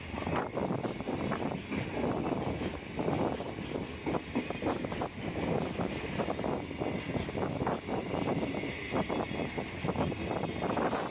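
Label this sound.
freight train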